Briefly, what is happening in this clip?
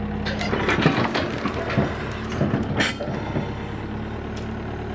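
Tata Hitachi Zaxis 120 excavator's diesel engine running steadily under load as it digs.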